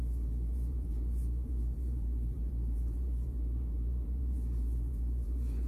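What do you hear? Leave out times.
A steady low hum with no other clear sound.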